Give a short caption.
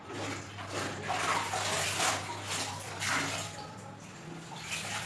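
Water sloshing and splashing in a plastic bucket in irregular surges as wet clothes are dipped in starch water and wrung out by hand.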